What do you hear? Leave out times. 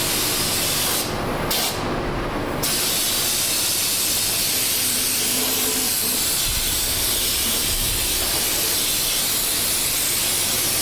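Pneumatic undercoating spray gun atomising Fluid Film oil rust-proofer with a loud, steady hiss of compressed air and spray.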